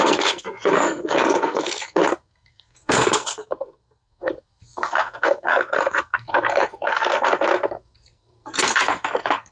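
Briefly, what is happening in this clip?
Metal hand tools clinking and clattering against each other and the plastic toolbox as they are handled and set into it, in a string of short, irregular bursts with brief pauses between.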